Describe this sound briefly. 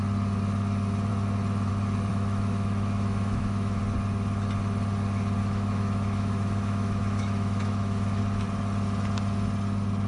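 A steady machine hum.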